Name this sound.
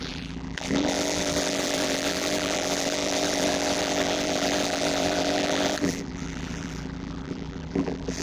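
pressure washer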